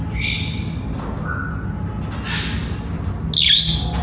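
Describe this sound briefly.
Senegal parrots calling: a run of short whistles and squawks.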